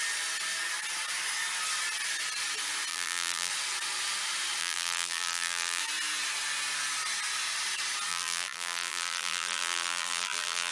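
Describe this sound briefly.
Abrasive cut-off saw grinding through rectangular steel tube, its motor running with a steady high whine under the grinding.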